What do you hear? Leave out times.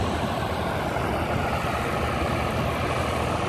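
Ford tractor engine running steadily as it pulls a plough, growing gradually louder as it comes closer.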